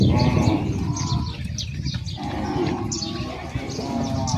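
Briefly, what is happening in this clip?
Zebu cattle mooing, several calls one after another over a low rumble.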